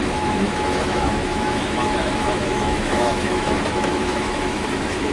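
Cabin noise of a Boeing 787 Dreamliner rolling on the ground just after landing: a steady rumble from the wheels and engines, with a faint steady whine over it.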